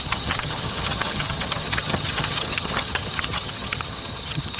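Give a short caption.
Ferns and undergrowth burning where a lava flow reaches them: a dense, continuous crackling and popping of burning vegetation over a steady hiss. A steady high whine runs underneath.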